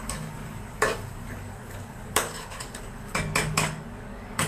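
Metal slotted spatula stirring a thick chicken curry in a metal karahi, clanking and scraping against the pan in sharp, irregular knocks, with a quick run of three or four near the end.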